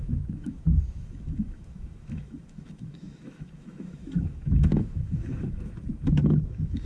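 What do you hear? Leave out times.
Irregular knocks, clicks and scrapes of gear being handled aboard a kayak, over a steady low rumble of wind and water on the microphone.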